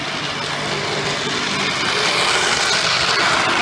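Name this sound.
model train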